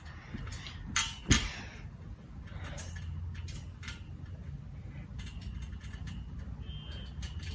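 Trampoline springs creaking and the mat thumping under bare-foot landings, with two loud thumps close together about a second in. After that come only faint creaks and clicks from the springs as she shifts her weight, over a low steady hum.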